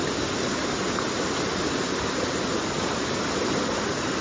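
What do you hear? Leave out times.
A small stream running high, rushing steadily over rocks and little rapids.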